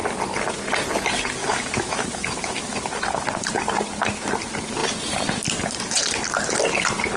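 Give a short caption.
A person biting into and chewing ripe figs close to the microphone: soft, wet mouth sounds with many small clicks and smacks.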